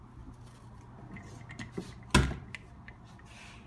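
A sticking door being pulled open: a few small clicks and rubbing, then one loud clack about two and a half seconds in as it gives.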